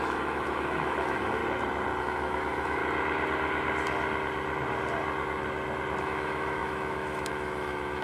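Paramotor's engine and propeller droning steadily as the powered paraglider flies overhead, its pitch nearly constant, with a few faint ticks near the start.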